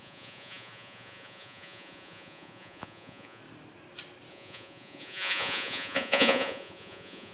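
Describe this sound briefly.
Liquid splashing in a large pot of soup broth as pieces of yuca go in by hand.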